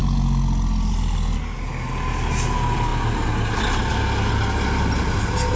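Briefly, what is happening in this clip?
A 1997 Peterbilt tractor hauling a loaded lowboy trailer, its diesel engine running loud with the pitch slowly falling as the rig slows.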